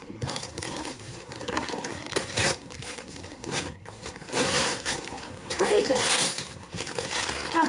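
Gift-wrapping paper crinkling and tearing as a present is unwrapped by hand, with a few sharper rips among the rustling.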